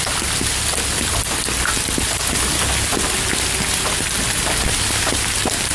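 Steady rain falling, with many separate drops tapping close by; one louder drop lands about four and a half seconds in.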